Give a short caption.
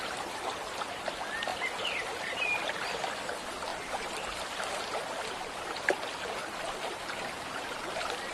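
Stream flowing steadily with a gurgling rush of water.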